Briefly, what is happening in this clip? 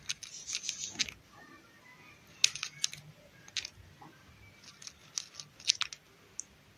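Cockatiel grinding its beak: faint, irregular crunchy clicks, the sound of a content, drowsy bird settling to rest.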